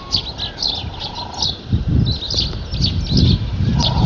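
A flock of sparrows chirping in a tree, many quick overlapping chirps, with a low rumble joining in about two seconds in.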